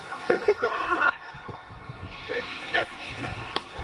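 Men's voices calling out, then a single sharp thud near the end of a football being kicked.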